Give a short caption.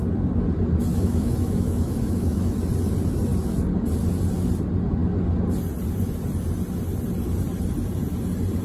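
Mini jet spray gun hissing as it sprays the ground coat of a tri-stage pearl paint job, the hiss cutting off briefly several times between passes. Underneath runs the steady hum and air rush of the paint booth's ventilation.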